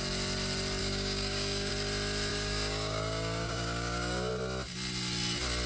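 Ducati Panigale 899's Superquadro V-twin under acceleration. The revs climb steadily, dip briefly about four and a half seconds in as it shifts up a gear, then climb again.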